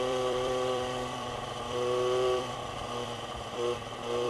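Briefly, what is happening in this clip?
MBK 51 moped's 50 cc two-stroke engine running at steady high revs under way.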